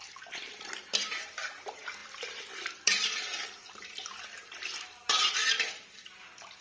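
A metal spoon clinking and scraping in a metal cooking pot, with a few short swishing strokes of stirring through liquid.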